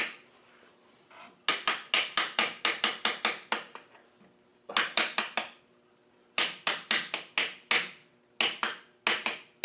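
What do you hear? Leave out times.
Hammer tapping the intermediate gear pin back through a Land Rover LT230 transfer case, where the pin is catching on a bolt.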